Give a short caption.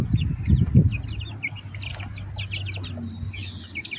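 A flock of young chicks peeping continuously, many short high chirps overlapping.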